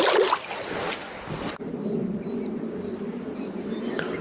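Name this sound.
water splash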